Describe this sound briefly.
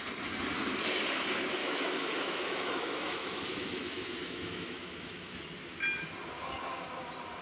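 Passenger train passing over a level crossing.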